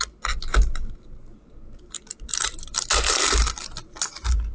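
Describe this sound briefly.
Foil wrappers of Upper Deck Series 1 hockey card packs being torn open and crinkled.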